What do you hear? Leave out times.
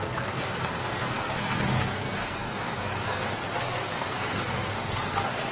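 Steady rain falling, a dense even hiss, with a few low rumbles of thunder.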